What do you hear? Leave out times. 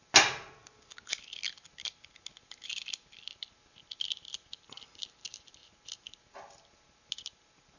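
Screwdriver turning out the small cover screws on a Zama diaphragm carburetor: light metallic clicks and scraping.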